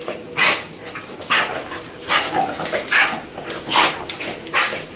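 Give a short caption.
Siberian husky puppy and an American Staffordshire terrier play-fighting.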